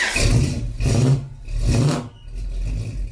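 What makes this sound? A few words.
car engine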